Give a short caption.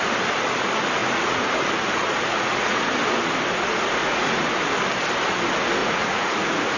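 Steady, loud hiss of noise, like static, with no clear sound standing out of it: a fault in the recording's audio.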